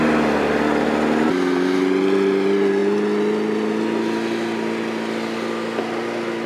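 Lada Niva 4x4's engine pulling steadily at moderate revs while climbing a dirt slope off-road. The engine note changes abruptly about one and a half seconds in, then holds steady with a slight rise and slow fade.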